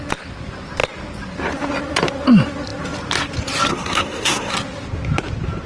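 Blade chopping raw stingray on a wooden log: about five sharp, separate strikes at uneven intervals.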